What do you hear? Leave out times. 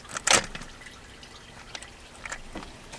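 Coolant dripping and trickling out of a Chrysler 3.6 V6 as its oil cooler and filter housing is pried loose.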